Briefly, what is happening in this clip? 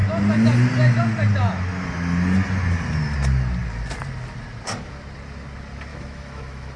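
Small hatchback's petrol engine revved hard in repeated surges, its pitch rising and falling, while the car strains at low speed.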